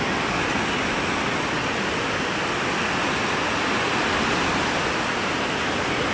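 Sea surf washing in, a steady rushing noise with no distinct breaks.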